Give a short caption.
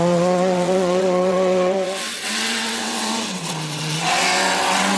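Rally cars' engines at full throttle in a run of edited passes. Each engine revs up and drops back again and again through gear changes.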